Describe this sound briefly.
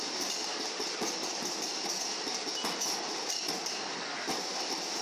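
School marching band (band melam) playing: drums beating continuously with bright cymbal crashes over them.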